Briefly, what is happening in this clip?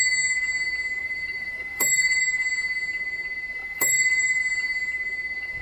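Vedette French clock striking ten o'clock.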